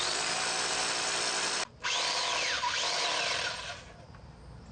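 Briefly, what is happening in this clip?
Corded rotary hammer drill boring into a concrete slab with a long masonry bit.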